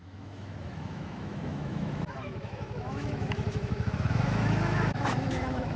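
A motor vehicle engine running steadily close by, fading in at the start, with people's voices talking over it from about halfway in and a couple of sharp clicks near the end.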